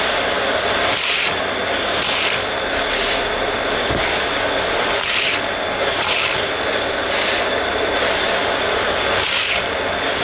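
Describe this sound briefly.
Battery-powered Hot Wheels track boosters running with a steady motor whine, while two die-cast cars lap the orange plastic track.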